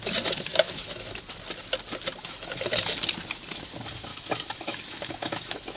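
Young rats' claws scrabbling and scratching on a cardboard box as they climb over and through it: irregular light clicks and rustles.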